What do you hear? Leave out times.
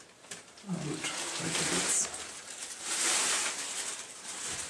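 Scattered bursts of rustling and handling noise with a few short, low vocal sounds, echoing in a small concrete room.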